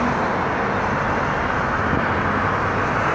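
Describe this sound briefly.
Jet airliner's engines heard across the airfield.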